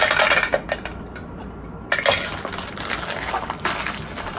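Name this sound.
soda can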